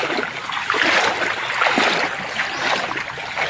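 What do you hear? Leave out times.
Water sloshing and splashing as people wade through knee-deep creek water.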